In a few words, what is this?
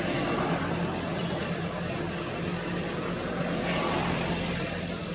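engine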